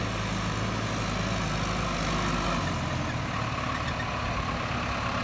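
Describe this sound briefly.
Case IH tractor's diesel engine running under load while it drags a rear leveling blade through dry soil.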